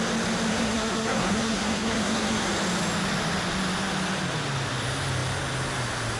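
Armattan 258 carbon-fibre quadcopter's electric motors and propellers, heard loud through its onboard camera's microphone over heavy wind and propeller-wash noise. The motor pitch steps down about halfway through.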